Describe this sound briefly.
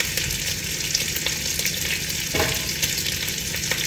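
Steady rain pattering on window glass: a constant hiss dotted with many small drop ticks.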